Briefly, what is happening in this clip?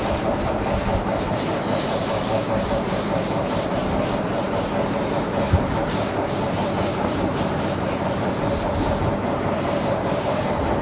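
A cloth being rubbed back and forth over a chalkboard, erasing chalk writing: faint, repeated swishing wipe strokes.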